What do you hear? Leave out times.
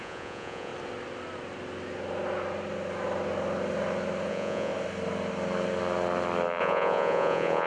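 North American SNJ-5 Texan's nine-cylinder Pratt & Whitney R-1340 radial engine and propeller running during an aerobatic routine.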